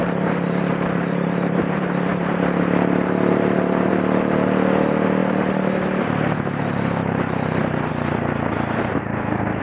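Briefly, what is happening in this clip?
Dual-sport motorcycle engine running under way on the road, mixed with steady wind rush over the helmet-mounted microphone. The engine note steps up and down in pitch a few times.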